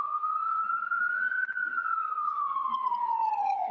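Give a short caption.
Emergency vehicle siren wailing, loud, its pitch sliding slowly down and back up.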